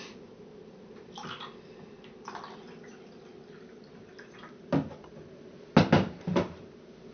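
A couple of brief splashes of water, then several sharp clunks as an electric kettle is handled, the loudest one about five seconds in and a quick cluster about a second later.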